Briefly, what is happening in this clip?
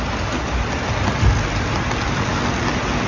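HO scale model trains rolling on the layout's track.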